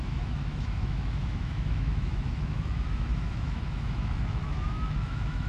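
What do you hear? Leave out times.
Steady low outdoor rumble.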